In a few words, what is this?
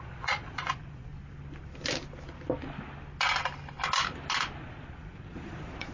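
metal bowl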